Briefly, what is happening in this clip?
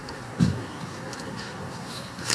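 A few light, scattered knocks and taps as a plywood framing strip is handled and pressed into place against the van's insulated wall.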